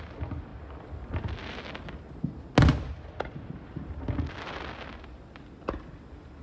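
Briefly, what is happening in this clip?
Aerial fireworks shells bursting: about a dozen sharp booms at irregular intervals, with a crackling hiss that comes and goes between some of them.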